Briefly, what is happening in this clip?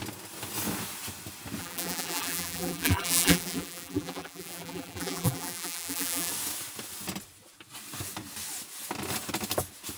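A sleeping bag and blanket rustling as they are handled and spread out, in uneven bursts of fabric rustle with small knocks and clicks.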